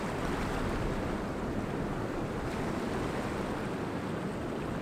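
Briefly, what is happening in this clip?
Small ocean waves breaking among rocks and washing up a pebbly sand beach.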